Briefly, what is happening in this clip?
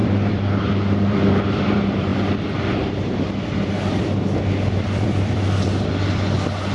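de Havilland Canada DHC-6 Twin Otter's twin PT6A turboprops at takeoff power, a loud, steady, deep propeller drone during the takeoff run.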